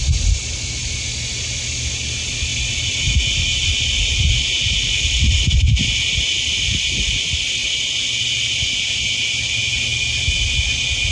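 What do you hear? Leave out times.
A chorus of cicadas and tree frogs at twilight.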